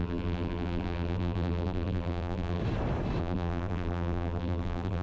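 Motorcycle running while being ridden, its engine buried under steady wind noise buffeting the microphone.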